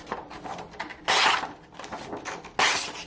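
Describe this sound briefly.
Pro-Tech Sprint knife blade slicing through a sheet of paper, heard as several short papery swishes and rustles as the sheet is cut and handled. It is a paper-cutting sharpness test of the out-of-the-box edge, which the owner finds could be sharper.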